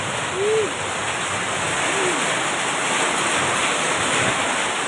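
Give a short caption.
Hail and heavy rain pelting down, a steady loud hiss of the downpour.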